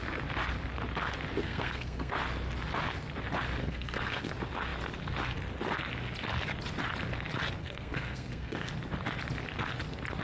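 Footsteps walking through dry leaf litter on a forest floor, a crunching step about twice a second.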